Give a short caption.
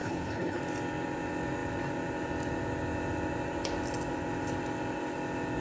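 A steady machine hum made of several fixed tones, with a few faint clicks spread through it.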